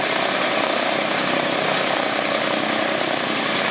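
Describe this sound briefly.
Vought F4U Corsair's Pratt & Whitney R-2800 radial engine running steadily at low power, propeller turning, as the warbird taxis on the ramp.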